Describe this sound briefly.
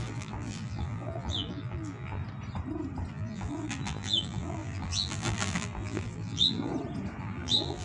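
Domestic pigeons in a loft, with wings flapping and birds cooing.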